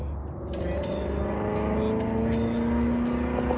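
Race car engine on the circuit, its pitch rising slowly and steadily as the car accelerates, over a steady low rumble.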